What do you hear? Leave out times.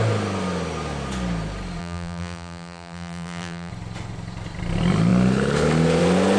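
BMW exhaust with a vacuum-operated valve, revved in a series of blips that rise and fall in pitch.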